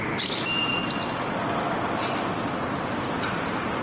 berlin, amsel - antwort von meinem bruder auf bonn altstadt, amsel, juni 2003